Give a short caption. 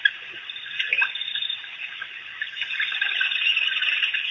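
Pack of African wild dogs giving rapid, high-pitched bird-like twittering chirps and squeals as they crowd in to feed.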